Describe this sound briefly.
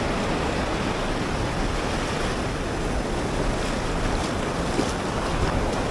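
Steady sea surf washing on the beach.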